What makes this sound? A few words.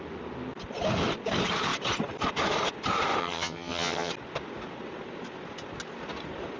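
electric drill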